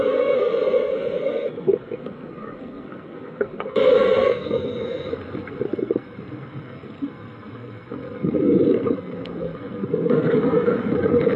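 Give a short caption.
Scuba diver breathing through a regulator underwater.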